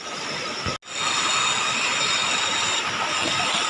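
Steady rushing of shallow river water, with a few faint steady high tones over it. The sound cuts out briefly twice in the first second.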